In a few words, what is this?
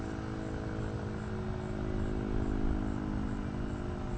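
warning siren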